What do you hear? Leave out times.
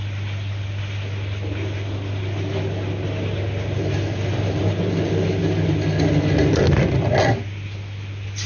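A small rubber-band-powered car with CD wheels and loose 3D-printed and plastic parts rolling and rattling across a laminate floor, growing louder as it comes closer.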